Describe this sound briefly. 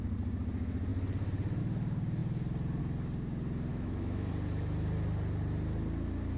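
Kawasaki Brute Force 750 ATV's V-twin engine, ridden through mud ruts, its note rising and falling with the throttle.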